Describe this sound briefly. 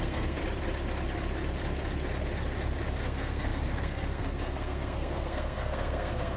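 Scania 143 500's V8 diesel engine revved.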